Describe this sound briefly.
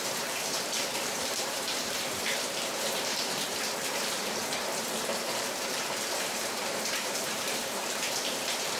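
Steady rain falling: a constant hiss with many small, sharp drop impacts scattered through it.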